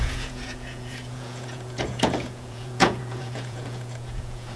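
Two sharp plastic clicks, a little under a second apart near the middle, as a Garmin ECHOMAP 43DV display and its plastic mounting base are pushed and seated onto a RAM mount, with a few lighter ticks of handling around them. A steady low hum sits underneath.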